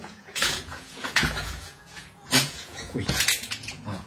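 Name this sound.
handling noise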